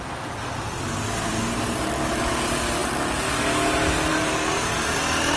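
A motor vehicle coming along the street, its engine note rising slightly as it nears, over a steady low rumble of traffic.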